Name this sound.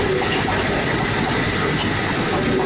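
frying pan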